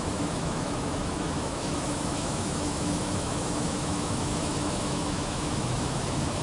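Steady factory-floor noise: an even rushing hiss with a faint low hum underneath, unchanging throughout.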